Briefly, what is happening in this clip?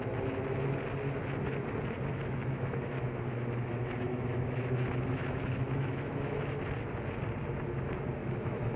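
Motorcycle engine running at a steady speed, with road and wind noise.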